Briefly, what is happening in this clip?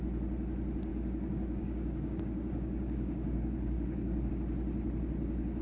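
House cat purring steadily, close to the microphone, a fast even rumble.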